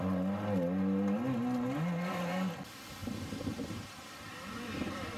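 Trabant 601 rally car's two-stroke two-cylinder engine revving hard, the pitch climbing and falling repeatedly through gear changes. About halfway through the sound changes abruptly to a quieter, rough noise with no clear engine note.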